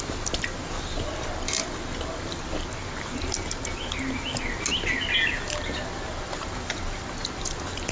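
Close-up eating sounds of people chewing soft khichuri rice eaten by hand: wet chewing with scattered small clicks and lip smacks. Faint bird chirps come and go in the middle and near the end.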